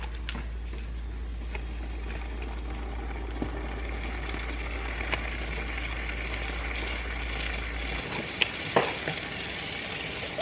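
A steady sizzling hiss of food or drink being prepared, with a few sharp clicks and knocks as containers are handled and opened.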